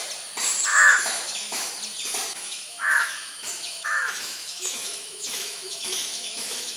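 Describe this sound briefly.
Crows cawing.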